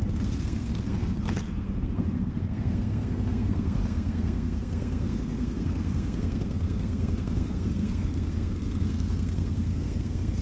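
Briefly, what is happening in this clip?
Quad bike (ATV) engine running steadily as a low, even drone, without revving up or down.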